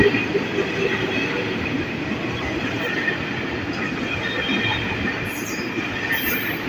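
A 12-car JR 205 series electric commuter train rolling along the station platform. It is loudest as the front passes at the very start, then settles within about a second into a steady rumble of cars going by, with a faint high wheel squeal over it.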